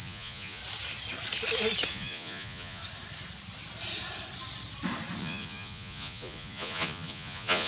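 Outdoor ambience dominated by a steady, high-pitched insect drone, with a few brief faint squeaks and rustles over it.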